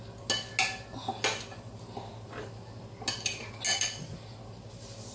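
A metal spoon clinking and tapping against a ceramic bowl while tomato sauce is spooned out: a few light, scattered clinks, the sharpest about four seconds in.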